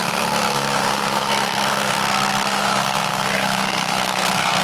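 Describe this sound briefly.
Small garden-tractor engines running steadily, one of them working under load as the garden pulling tractor drags the weight sled down the track.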